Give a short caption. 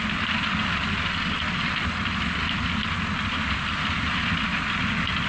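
ROPA Maus 5 sugar beet cleaner-loader working steadily: a low diesel engine drone under a continuous rattle of beets tumbling through the cleaning rollers and up the conveyor into the truck, dotted with many small knocks.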